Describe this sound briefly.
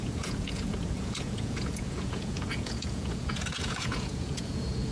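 A person chewing a sandwich close to the microphone: faint, scattered wet mouth clicks and smacks.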